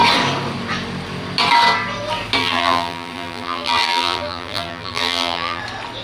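Spatula clanking and scraping against a metal wok while squid is stir-fried in sauce, about five strokes roughly a second apart, with a frying sizzle underneath.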